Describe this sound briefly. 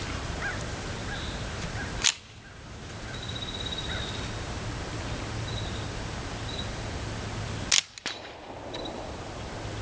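Ruger 10/22 firing Remington .22 subsonic rounds through a Huntertown Arms Kestrel 5.56 suppressor.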